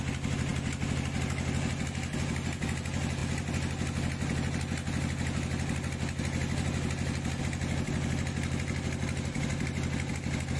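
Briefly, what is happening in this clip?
Band sawmill running steadily with its blade turning but not cutting, a constant low machine hum.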